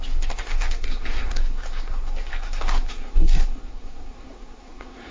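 Typing on a computer keyboard: a quick, uneven run of key clicks, with one heavier thump about three seconds in, then the typing stops.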